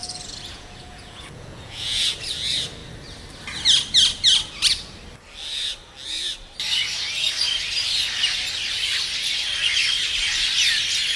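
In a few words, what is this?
birds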